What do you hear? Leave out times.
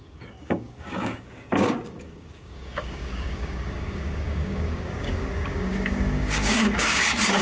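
Hand saw cutting a row of relief kerfs across a wooden axe-handle blank clamped in a bench vise, to rough out the handle's curve.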